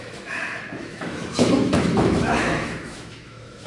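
Blows landing during kickboxing sparring: a few dull thuds of gloved punches and kicks, the loudest about one and a half seconds in.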